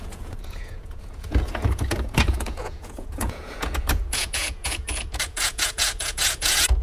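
Clicks and knocks of an aftermarket double-DIN radio being pushed into its dash opening. In the second half a cordless Ridgid 18V drill/driver runs in the mounting screws, giving a quick run of clicks with a thin high whine.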